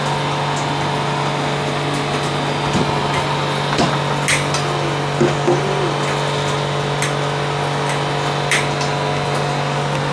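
Knife chopping garlic on a plate: a handful of sharp clicks and taps, spaced irregularly over several seconds, over a steady low hum.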